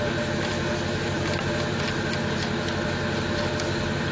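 Steady background hum made of several held tones, with a few light clicks of parts being handled on the engine, the sharpest about one and a half seconds in.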